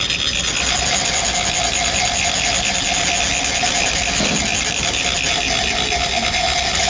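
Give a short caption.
Tibetan chak-pur, the ridged metal sand funnels, being rasped with metal rods in a continuous fast, metallic grating. The vibration is what makes the coloured sand trickle out onto the mandala. The rasping swells and eases but never stops.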